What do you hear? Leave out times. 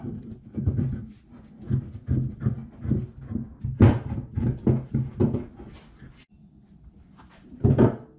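Steel pipes and laminated plywood vise parts being handled and fitted together.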